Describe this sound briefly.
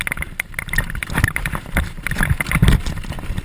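Mountain bike rattling and clattering down a rough dirt singletrack: tyres over bumps and roots, chain and frame knocking, with wind rushing on the microphone.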